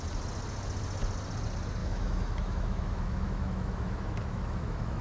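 Steady rush of shallow, riffling stream water. A low, steady engine-like hum comes in about two seconds in.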